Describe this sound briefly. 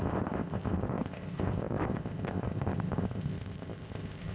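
Motorcycle engine running steadily while riding in a line of motorcycles.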